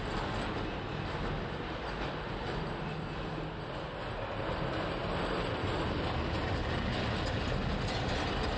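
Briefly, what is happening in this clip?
Märklin tinplate O gauge train running over three-rail tinplate track: a steady noise of wheels rolling on the track.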